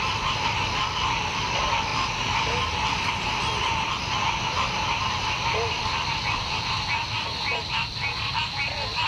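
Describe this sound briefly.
Dense chorus of frogs calling, a steady layered din of many rapid pulsing calls, with scattered short, lower single notes throughout.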